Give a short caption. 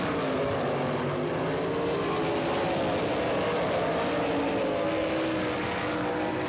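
USAC Silver Crown race car engines running on a dirt oval, their pitch rising and falling continuously as the cars accelerate and lift around the track.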